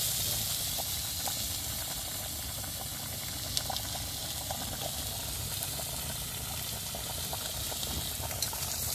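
A pot of rice boiling hard and frothing on a gas stove, a steady bubbling hiss, with tilapia sizzling on the grill plate beside it.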